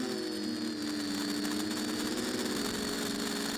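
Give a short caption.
Quadcopter's electric motors and propellers, heard from a camera on the frame.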